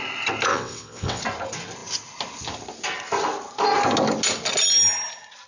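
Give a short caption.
Wrenches on a steel oil-line fitting at a fuel-oil tank outlet as it is turned loose: irregular metal clicks, clanks and scraping.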